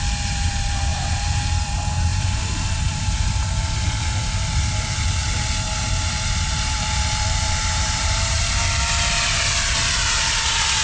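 Goosky E2 200-size scale RC helicopter in flight: a steady motor and rotor whine with a rotor hiss, growing louder near the end as it comes in close. Wind rumbles on the microphone underneath.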